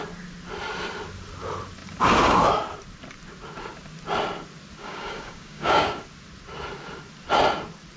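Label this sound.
breathing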